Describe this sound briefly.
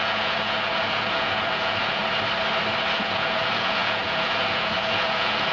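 Film projector running.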